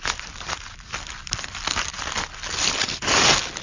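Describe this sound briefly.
Dry leaves and brush crunching and crackling irregularly underfoot.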